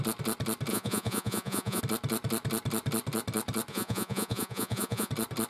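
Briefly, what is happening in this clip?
Early-type Kubota AN single-cylinder kerosene stationary engine running steadily, with an even, rapid exhaust beat.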